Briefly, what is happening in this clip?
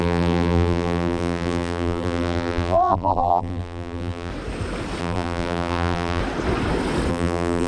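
Ocean surf washing in over shoreline rocks and sand, a steady wash of breaking water.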